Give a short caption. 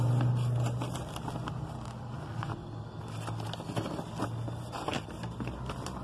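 Glossy pages of a paper sales catalog being handled and turned, with crinkling, rustling and scraping paper noises and scattered sharp clicks.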